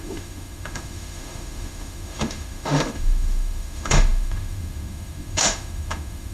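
Plastic cat flap being pushed through by a cat: a short rattle and rustle, then a sharp clack as the flap swings shut, followed by another sharp click about a second and a half later.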